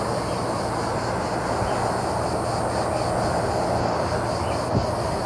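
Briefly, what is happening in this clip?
A chorus of chirping insects, a high, fast-pulsing buzz that goes on without a break.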